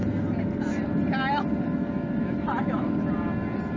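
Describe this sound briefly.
Steady engine drone of a sailing boat motoring with its sails furled, mixed with wind on the microphone and bits of indistinct passenger chatter.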